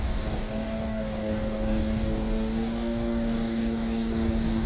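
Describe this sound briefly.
TechOne Air Titan RC plane's electric motor and propeller whining high overhead.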